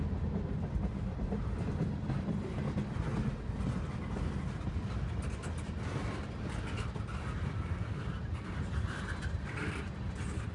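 A freight train of tank cars rolling past: a steady, loud low rumble of steel wheels on the rails. From about five and a half seconds in there is brighter metallic clatter and screeching.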